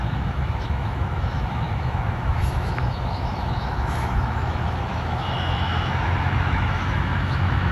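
1995 Pontiac Firebird's engine heard at a distance as a low rumble, growing slowly louder as the car approaches.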